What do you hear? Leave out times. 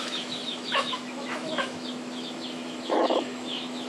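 Chickens clucking.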